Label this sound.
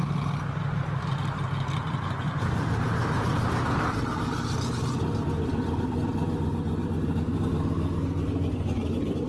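car engine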